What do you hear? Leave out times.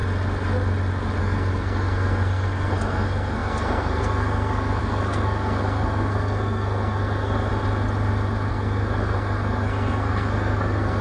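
Single-engine light aircraft's piston engine and propeller running steadily in flight, a constant low drone.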